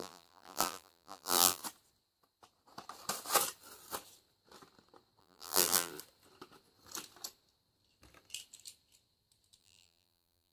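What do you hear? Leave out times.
Toy packaging being torn open by hand: cardboard and plastic tearing and crinkling in irregular bursts.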